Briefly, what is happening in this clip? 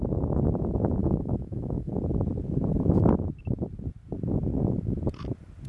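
Gusty wind striking the microphone: a low, irregular rumble that swells and drops in waves, starting suddenly and coming back in several gusts.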